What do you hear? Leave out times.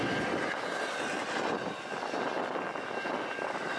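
Cars of a CN intermodal freight train rolling past a level crossing, wheels clattering over the rail joints, with a steady high-pitched ringing tone throughout.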